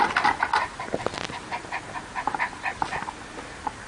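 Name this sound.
dog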